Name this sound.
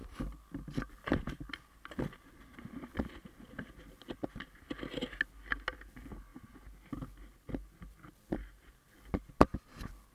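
goggle handling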